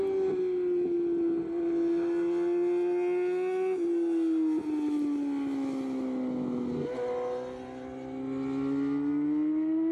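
600cc four-stroke J-GP2 race motorcycles running at high revs through a long corner. The engine note sags and then rises as they drive out, with a couple of small jumps in pitch along the way, and it cuts off abruptly near the end.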